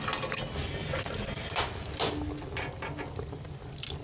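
Wood crackling and popping as it burns in a wood stove, with sharp pops at irregular intervals.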